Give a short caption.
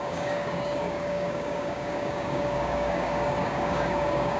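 Electric air blower and drive of an inflatable mechanical surf-simulator ride running steadily: a constant whirring rush with one steady hum.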